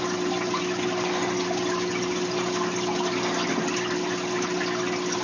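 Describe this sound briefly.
Aquarium water trickling and bubbling steadily from rising streams of air bubbles, over a steady low hum.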